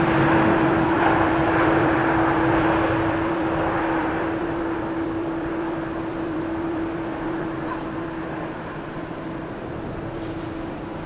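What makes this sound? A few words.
jet airliner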